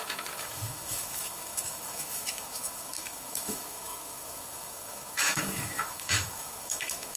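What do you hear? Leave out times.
Plastic K'nex rods and connectors being handled and snapped together: scattered soft clicks and taps.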